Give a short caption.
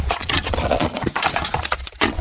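Old dry wooden lath strips being pulled and pried off a log cabin wall by hand, with a dense run of sharp cracks, snaps and rattles of splintering wood over a steady low rumble.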